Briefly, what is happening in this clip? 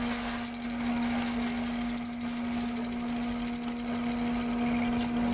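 Metal lathe running with a steady hum, its cutting tool turning down a small wooden pool cue part, with rough, crackly cutting noise over the motor.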